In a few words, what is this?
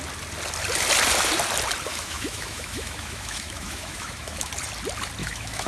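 water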